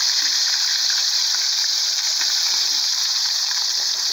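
Pieces of traíra fish deep-frying in hot fat in a pan over a campfire: a steady sizzle with fine crackling.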